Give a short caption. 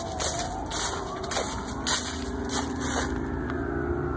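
Several emergency-vehicle sirens wailing at once, their pitches sweeping slowly up and down and overlapping. A low steady rumble runs underneath, with scattered sharp clicks.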